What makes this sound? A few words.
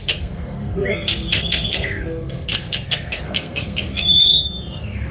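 nuthatch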